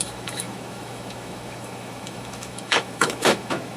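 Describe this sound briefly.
Small metal parts of a tiny .049 model-airplane glow engine being handled during disassembly: a few faint ticks.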